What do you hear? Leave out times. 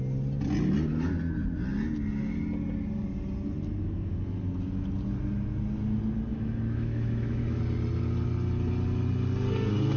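Hyundai Veloster N's turbocharged 2.0-litre four-cylinder heard from inside the cabin.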